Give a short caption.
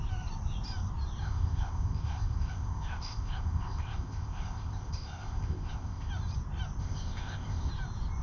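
Wetland birds calling at intervals, including harsh caw-like calls and short chirps, over a steady low rumble.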